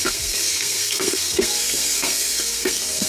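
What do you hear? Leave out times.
Sliced onions and curry leaves sizzling in hot coconut oil in a metal pot, with a spatula scraping and knocking against the pot as they are stirred. A steady frying hiss runs under irregular sharp scrapes.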